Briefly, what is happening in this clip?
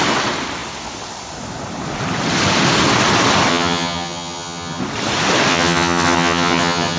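Small sea waves breaking and washing up a sand-and-fine-pebble shore.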